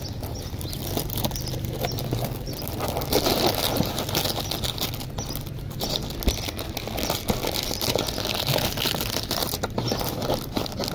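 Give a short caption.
Clear plastic wrapping on boxes of centre-filled gum crinkling and rustling under a hand, with scattered small taps.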